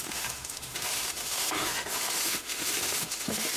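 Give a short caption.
Aluminium foil crinkling and rustling as it is peeled off a wrapped pork shoulder.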